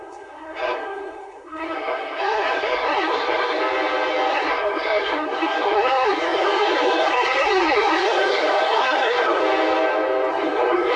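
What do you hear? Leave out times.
Nathan K5LA five-chime train horn sounding its chord in several long blasts with short breaks.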